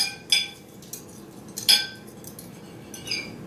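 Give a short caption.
Metal forks clinking and scraping against ceramic plates: a handful of sharp, irregularly spaced clinks.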